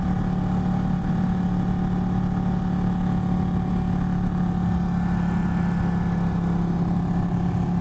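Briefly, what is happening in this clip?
Ducati Panigale 1199's L-twin engine running at a steady cruise, with wind rushing over the on-bike camera's microphone.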